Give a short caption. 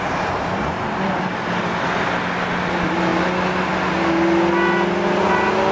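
Twin-turbo Nissan 370Z's V6 heard from inside the cabin. It runs steadily at cruise.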